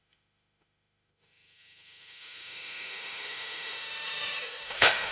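JJRC 1000A mini quadcopter's motors and propellers spinning up with a whir and a rising whine, growing louder, then a sharp knock about four and a half seconds in as the quadcopter hits something, and the motors wind down. A brief burst of motor whir starts again near the end.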